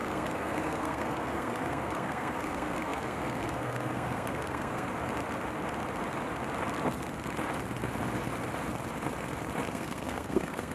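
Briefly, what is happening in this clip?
Black Cat Illuminati fountain firework burning with a steady hiss as it sprays sparks, with a few sharp pops along the way.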